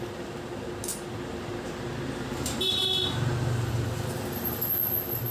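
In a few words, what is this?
vehicle horn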